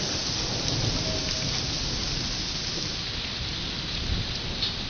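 Steady rain falling on trees and the ground: an even hiss with a few faint scattered drip taps.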